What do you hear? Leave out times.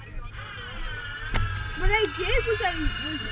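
Wind rumbling on the microphone, with indistinct voices talking.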